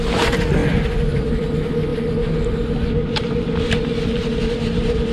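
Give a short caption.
Torqeedo electric outboard motor humming steadily at low throttle, matched to the current to hold the kayak in place. Wind rumble on the microphone underneath, with a few sharp clicks.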